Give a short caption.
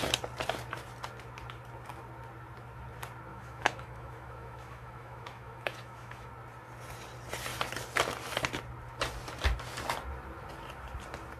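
Paper rustling and crinkling as a crinkly pouch full of sticker sheets is opened and rummaged through, in two bursts, with a few single light ticks from metal tweezers against the page in between.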